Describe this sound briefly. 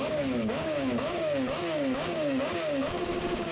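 Superbike engines revved hard while parked, in quick repeated throttle blips that each rise and fall sharply, often overlapping.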